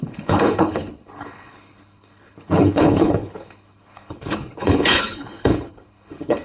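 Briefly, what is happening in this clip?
Steel bar clamp and crowbar knocking and clanking against the CNC machine's metal frame as they are set up to lever it up.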